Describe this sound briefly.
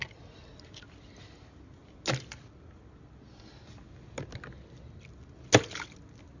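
Paintbrush handles knocking sharply against the plastic rinse tub as wet brushes are shaken off over soapy water: five separate knocks.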